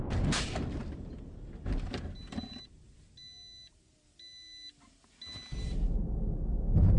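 A car's warning chime beeps four times, evenly spaced, in the cabin of a just-crashed car with its airbag deployed, after a fading roar and a couple of knocks. Then steady engine and road noise of a car driving, with a loud knock near the end.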